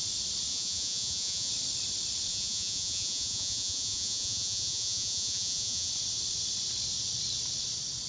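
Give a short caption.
Dense, steady high-pitched insect chorus filling a summer woodland.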